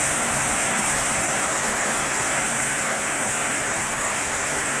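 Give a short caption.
Small waves breaking and washing up a sandy beach, a steady rushing surf that swells gently louder and softer.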